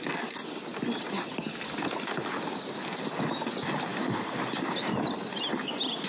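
Hooves of a pack mule and saddled horses shifting and stepping on pavement, giving irregular clip-clop knocks, mixed with the rustle and bump of leather pack bags being adjusted on the mule.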